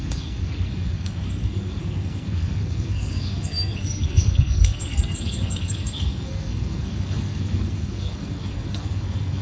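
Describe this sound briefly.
Songbirds chirping and trilling over a steady low background rumble.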